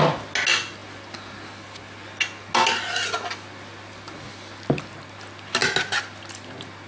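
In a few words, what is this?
spoon and pot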